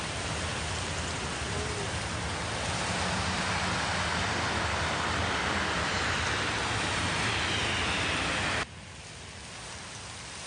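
City bus driving: steady road and motor noise with a low hum and a faint falling whine, cutting off abruptly about eight and a half seconds in to a quieter hiss.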